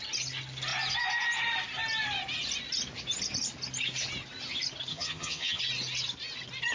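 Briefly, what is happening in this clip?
Many small aviary finches and canaries chirping and calling together in dense, overlapping high chirps.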